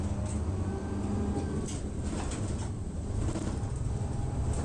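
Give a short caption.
Route bus's diesel engine and drivetrain running heard from inside the cabin as the bus gathers speed.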